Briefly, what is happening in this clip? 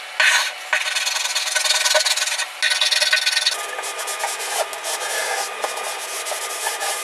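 Chalk scratching on a chalkboard.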